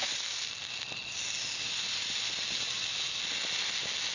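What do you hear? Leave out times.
Beef sizzling on a ribbed grill pan heated by solid fuel.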